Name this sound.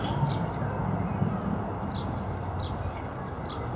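bird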